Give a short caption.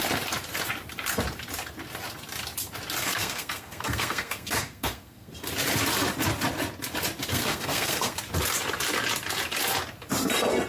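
Kitchen handling noises: irregular clatter, clicks and knocks of dishes and containers being moved.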